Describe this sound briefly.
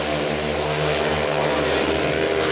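Four speedway bikes' 500 cc single-cylinder methanol engines racing round the track together, their pitch rising and falling as the riders go through the bends and down the straights.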